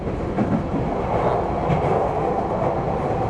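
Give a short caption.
Interior running noise of a Sotetsu 8000 series electric train car (equipment-updated, with a Hitachi IGBT-VVVF inverter) at speed: steady wheel and track rumble with clacks over the rail joints.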